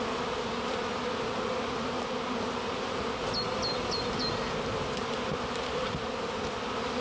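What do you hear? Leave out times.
Honey bees buzzing in a steady hum around their opened colony in a wall void, with a few short high chirps now and then.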